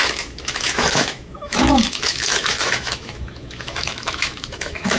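Snack wrappers and packaging crinkling and rustling as they are handled and put away, in a run of irregular crackles.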